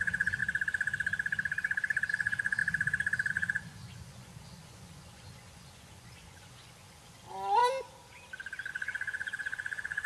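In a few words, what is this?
crane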